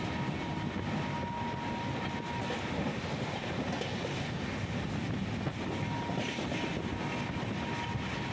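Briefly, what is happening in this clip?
Mewar Express passenger train running along the track: a steady rumble and rattle of the coaches with wheels clattering over the rails.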